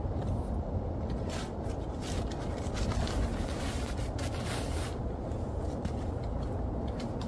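Nylon tent fabric and stuff sacks rustling in short swishes as they are handled and pulled apart, with a single sharp click about six seconds in.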